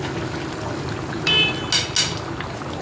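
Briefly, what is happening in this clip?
Metal spoon stirring thick moong dal in a non-stick pan, clinking and scraping against the pan a handful of times over the steady bubbling of the simmering dal.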